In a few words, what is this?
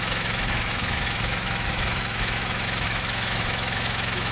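fire hose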